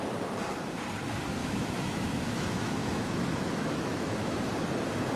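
Steady, even rush of surf on a beach, with some wind buffeting the microphone.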